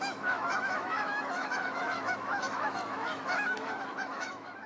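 A flock of geese honking, many overlapping calls at once in a continuous clamour, fading out at the very end.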